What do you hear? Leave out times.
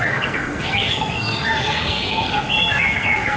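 Several wild birds singing at once in a mixed chorus of chirps, trills and whistled phrases.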